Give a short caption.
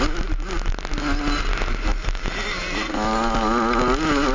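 Yamaha 85 two-stroke motocross bike engine revving hard.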